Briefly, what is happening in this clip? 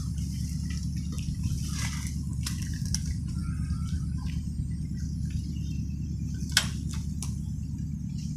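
Scattered rustling and sharp snaps of dry reed and grass stalks as someone pushes and steps through them.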